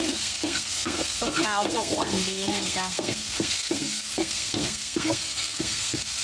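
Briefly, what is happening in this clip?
Hot oil sizzling steadily in an aluminium wok while a metal spatula scrapes and knocks against the pan, stir-frying freshwater mussels with chilli and garlic.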